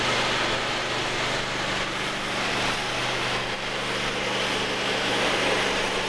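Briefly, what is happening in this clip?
Home-built variable-pitch boat propeller and its shaft spinning steadily on a test stand at about 200 rpm: a steady low mechanical hum under a loud, even rush of noise. At this speed it runs without wobble.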